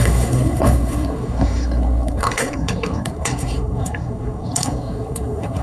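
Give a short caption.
Hands handling a plastic floodlight fixture and its metal mounting bracket: scattered small clicks, taps and rattles.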